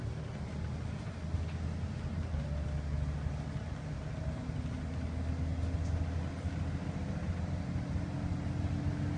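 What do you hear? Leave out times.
Volvo B7RLE bus's six-cylinder diesel and ZF automatic gearbox under way, heard from inside the passenger saloon.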